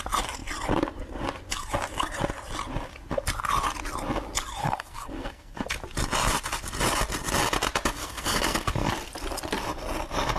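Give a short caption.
Biting into and chewing a block of fluffy freezer frost.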